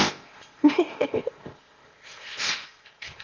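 A dog making two short, sharp snorts, with a brief, low, pulsing grumble between them.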